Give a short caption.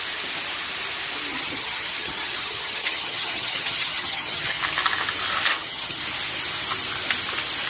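Steady hiss.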